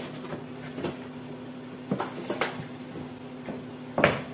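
Opening a cardboard appliance box in a clear plastic bag: scissors snipping, plastic crinkling and cardboard rustling as scattered short clicks and crackles, with two louder rustles near the end. A faint steady hum runs underneath.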